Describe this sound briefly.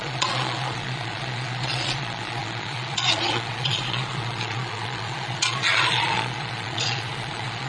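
Ladle stirring and scraping in an aluminium pan of simmering sauce.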